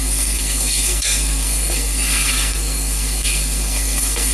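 Small handling noises from hands working around the printer: a sharp click about a second in, fainter ticks and soft rustling, over a steady low electrical hum.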